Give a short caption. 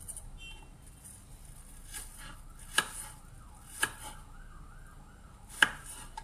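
Kitchen knife slicing an apple on a wooden cutting board.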